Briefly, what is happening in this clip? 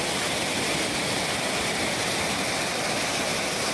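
Loud, steady rush of whitewater in shallow river rapids pouring over a rocky bed.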